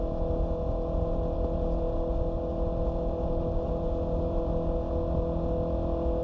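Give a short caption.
Honda CB650R's inline-four engine running steadily at highway cruising speed, with wind rushing over the microphone.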